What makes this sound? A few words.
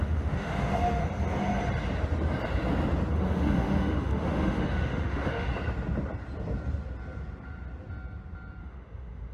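train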